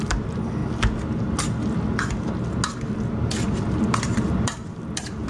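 Wire potato masher mashing boiled potatoes with evaporated milk and butter in a stainless steel pot: a soft squishing with a sharp metal clink of the masher against the pot about every half second or so.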